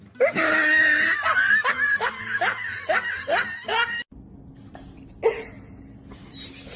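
A person laughing hard in quick repeated bursts, about three a second. The laughter cuts off abruptly a little past halfway, leaving quieter room sound with one short sound about two-thirds of the way in.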